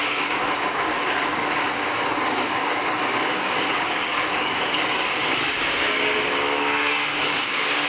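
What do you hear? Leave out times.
Agrimate chaff cutter driven by a 3 hp single-phase electric motor, running steadily while its blades chop green fodder being fed in by hand.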